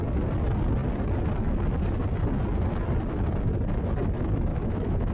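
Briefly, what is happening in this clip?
Yamaha VMAX SHO 250 V6 four-stroke outboard running flat out on a bass boat at top speed, about 76 mph, largely covered by steady wind rush over the microphone and hull noise on the water.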